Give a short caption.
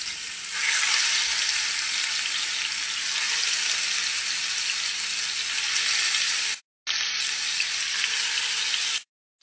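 Pieces of seasoned fish frying in hot olive oil in a frying pan.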